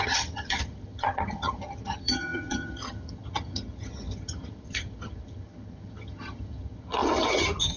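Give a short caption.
Close-miked eating of malatang: chewing and noodle slurping, coming in four louder spells, with light clicks of wooden chopsticks against a ceramic bowl in between.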